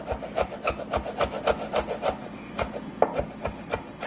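Kitchen knife chopping a Thai chili finely on a wooden cutting board: quick, even knocks of the blade on the board at about four a second, slowing to a few scattered taps about halfway through.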